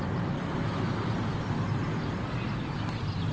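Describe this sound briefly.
A low rumble.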